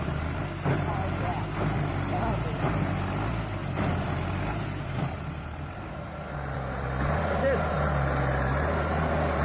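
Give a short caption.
Mahindra tractor's diesel engine running hard under load while hauling a loaded trolley through soft, rutted soil.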